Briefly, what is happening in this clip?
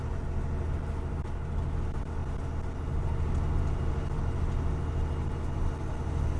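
Kenworth road train's diesel engine running steadily at highway cruise: a constant low drone with road noise, unchanging throughout.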